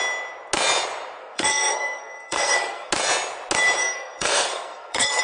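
CZ P10C pistol fired about eight times at a steady pace, each shot followed by the ring of steel targets being hit, fading in under a second.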